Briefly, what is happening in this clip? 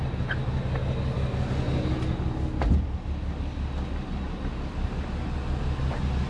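Rollback tow truck engine idling steadily.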